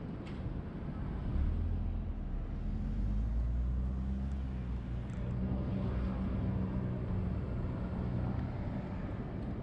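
A motor vehicle's engine running close by, a low steady hum that sets in about one and a half seconds in and eases near the end, over general traffic noise.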